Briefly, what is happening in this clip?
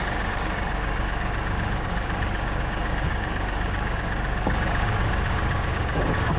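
Kioti compact tractor's diesel engine idling steadily, close to the microphone.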